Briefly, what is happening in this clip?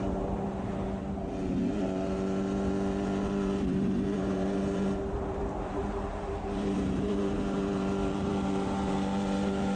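BMW S1000RR inline-four with an Arrow titanium full exhaust running steadily at highway speed.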